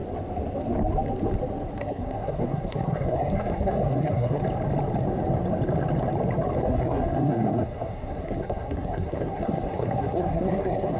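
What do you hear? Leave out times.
Muffled underwater rushing and bubbling picked up by a camera in an underwater housing.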